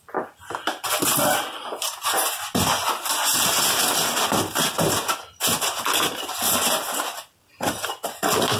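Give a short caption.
Styrofoam packing blocks and a cardboard box being handled: irregular scraping, rubbing and knocks as the foam is pushed into place around the packed stereo.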